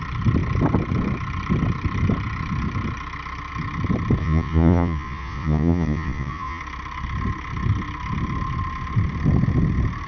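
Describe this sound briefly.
LKT-81 forestry tractor's diesel engine running steadily while its hydraulic crane works, with a steady high whine over the engine. Irregular low gusts of wind buffet the microphone.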